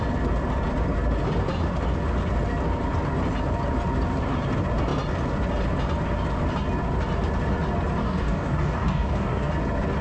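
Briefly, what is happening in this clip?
Metso C130 jaw crusher running and crushing blasted limestone: a steady heavy rumble with a constant high hum, and scattered sharp knocks of rock being broken between the jaws.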